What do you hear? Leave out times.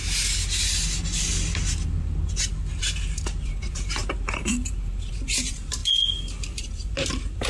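Small handling noises: soft rustles and scattered clicks.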